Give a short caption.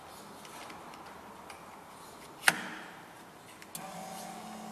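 Battery-powered electric lift motor of a semi-electric stacker running with a steady hum, in two runs.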